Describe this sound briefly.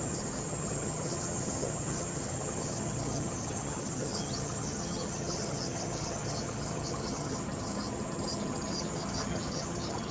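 A steady, high-pitched insect chorus.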